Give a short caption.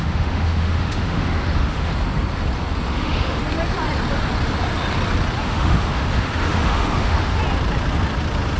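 Busy city street ambience: a steady low rumble of road traffic with the chatter of passers-by.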